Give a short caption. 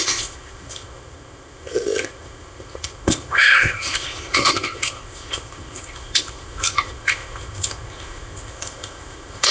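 Metal chopsticks and spoon clinking and scraping against a thin yellow aluminium ramen pot as the last noodles are picked out, in scattered separate clicks and short scrapes.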